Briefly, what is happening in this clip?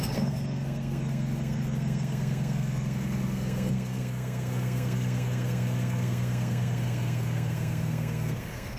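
1977 Peterbilt 359's diesel engine heard from inside the cab, running steadily under load.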